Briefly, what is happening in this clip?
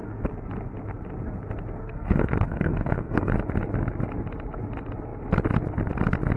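Wind buffeting the microphone of a camera mounted on a moving bike, with frequent rattles and knocks from the bike over the road surface.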